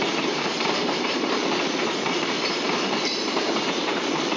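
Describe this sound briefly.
Container flatcars of a long freight train rolling past, wheels clacking over rail joints.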